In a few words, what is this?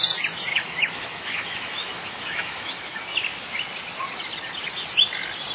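bird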